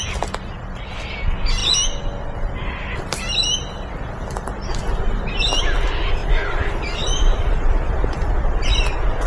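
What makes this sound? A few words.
birds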